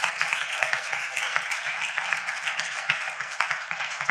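Audience applauding: the dense, steady clapping of many hands.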